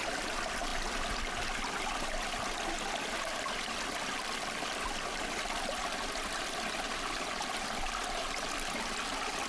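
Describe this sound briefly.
A small stream flowing, a steady, even rush of water that does not change.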